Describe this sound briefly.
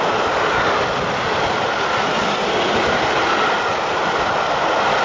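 Three-cylinder A1 Pacific steam locomotive 60163 Tornado running through a station at speed without stopping. It grows louder as it approaches and is at its loudest.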